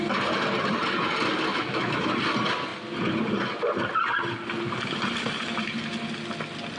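Sany crawler excavator's diesel engine running under load while its steel bucket digs into a pile of blasted rock, with stones scraping and knocking against the bucket at irregular moments.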